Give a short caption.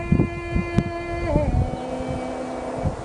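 A woman singing unaccompanied in long, held notes that step from pitch to pitch.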